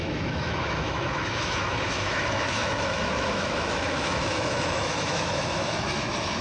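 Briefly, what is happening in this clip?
Boeing 737-800 jet on landing approach, its twin CFM56-7B turbofans running at approach power as a steady rumble.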